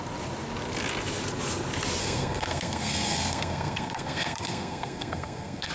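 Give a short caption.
Low, steady engine and road hum inside a Chevrolet car's cabin while it drives slowly, with a few scattered sharp clicks from the handheld camera being handled.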